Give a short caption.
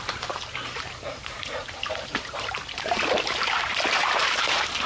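Dogs splashing and running through a shallow creek.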